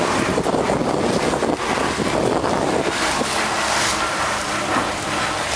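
Wind buffeting the microphone over the rush of water along a sailing yacht's hull in a fresh breeze. The heavy wind noise eases about two and a half seconds in.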